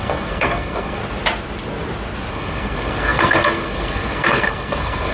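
Wooden spatula stirring julienned vegetables sautéing in olive oil in a stainless steel saucepan, over a faint sizzle. A few light clicks early, then two short bursts of clacking about three and four seconds in as the spatula knocks against the pan.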